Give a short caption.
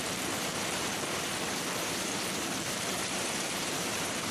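Heavy rain mixed with hail pouring down: a loud, steady, dense hiss.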